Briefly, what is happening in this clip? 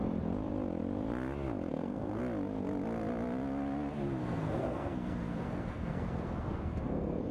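Motocross dirt bike engine heard on board while ridden hard, its pitch climbing and dropping again and again as the throttle is opened and closed and gears change.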